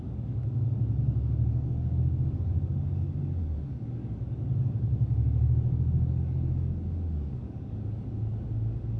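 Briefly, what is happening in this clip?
Intercape coach heard from inside the passenger cabin while under way.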